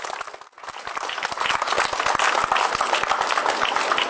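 Audience applauding, dense clapping that drops out briefly just under a second in and then picks up again.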